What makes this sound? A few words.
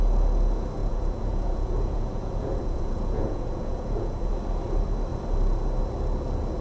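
background noise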